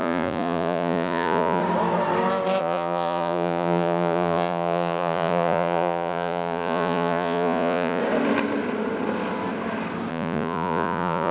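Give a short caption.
Engines of several saloon race cars running hard together, their pitches gliding up and down as the drivers accelerate and lift.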